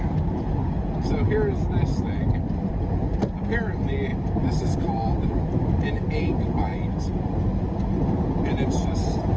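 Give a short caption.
Steady low road and engine rumble inside a moving car's cabin, with scattered small clicks and mouth sounds over it.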